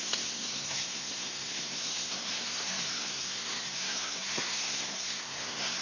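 Steady high hiss of water spraying from a garden hose.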